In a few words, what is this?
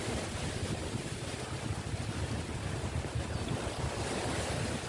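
sea waves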